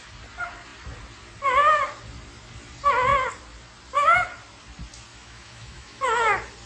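Baby macaque crying: four short, high, wavering whimper calls a second or two apart. It is a frightened infant's distress call.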